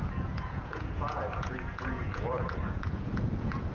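Horse's hoofbeats at the canter, a regular beat of about three sharp footfalls a second, over a steady wind rumble on the microphone.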